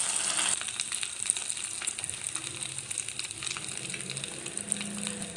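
Cornflake-coated fish balls deep-frying in hot oil in a small pan: a steady sizzle with many small crackles, loudest in the first second just after they go into the oil, then settling.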